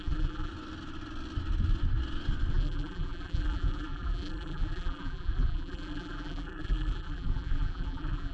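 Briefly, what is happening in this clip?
1993 Kawasaki KDX200's two-stroke single-cylinder engine running under a rider on a trail, its pitch rising and falling with the throttle, with frequent low thumps.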